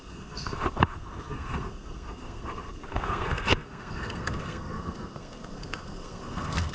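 Shallow seawater sloshing and splashing as hands grope among the rocks for the catch, with wind rumbling on the microphone and a few sharp knocks, the loudest about a second in and another near the middle.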